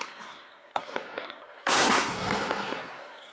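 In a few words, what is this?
firework cake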